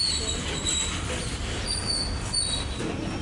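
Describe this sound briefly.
Goods train's freight wagons rolling past close by: a steady heavy rumble with high-pitched wheel squeals that start and stop several times.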